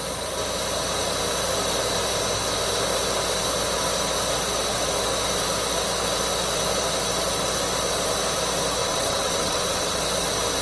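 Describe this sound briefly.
Camp stove's gas burner running steadily under a canteen cup of water that is heating toward the boil, at about 180 °F.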